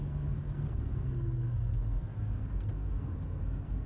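Road noise inside a moving car's cabin: steady engine hum and tyre rumble. The engine note steps down in pitch about a second in and again about two seconds in.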